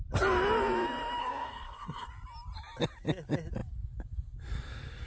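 A man laughing: a long, high, wavering laugh, breaking into short chuckles about two and a half seconds in.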